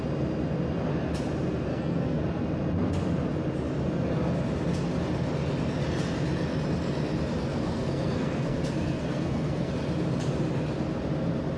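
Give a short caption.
Jewelry laser welding machine running with a loud, steady rushing hum.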